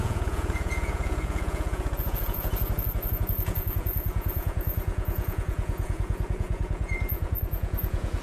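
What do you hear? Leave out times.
Royal Enfield Bullet 500 EFI's single-cylinder engine running with its fast, steady thump.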